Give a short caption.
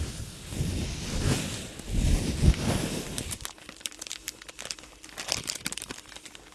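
A Lysol disinfecting wipes soft plastic pack and a wet wipe handled right at the microphone: the wipe pulled out of the pack, the plastic crinkling, and the wipe crumpled and rubbed. It comes in stretches of busy rustling with sparser crackles and clicks between them.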